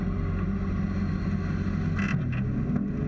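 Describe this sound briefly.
Combine harvester running close up, heard at its header.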